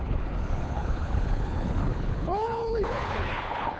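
Heavy wind buffeting and road rumble on the onboard microphone of a Sur Ron-powered 72-volt electric go-kart running at high speed. About two and a half seconds in there is a brief pitched sound that rises and then falls, followed by a steady hiss.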